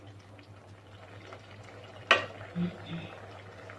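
A plastic spoon stirs and scrapes a wet, bubbling mix of grated bottle gourd, milk and sugar in a nonstick pan, over a steady low hum. A sharp knock comes about two seconds in.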